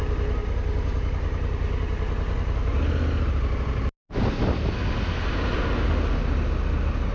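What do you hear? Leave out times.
Honda Africa Twin motorcycle running steadily on the road.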